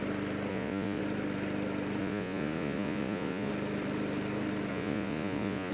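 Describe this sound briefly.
Briggs & Stratton four-stroke lawn mower engine running steadily just after a cold start.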